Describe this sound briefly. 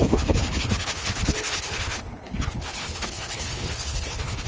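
Stiff-bristled scrub brush scrubbing soapy water over a primed fiberglass boat hull to wash it before the top coat: a faint steady rubbing.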